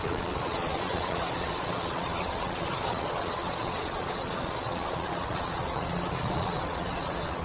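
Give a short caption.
Steady, high-pitched insect chorus, crickets or similar, droning without a break, with a few brief faint calls now and then.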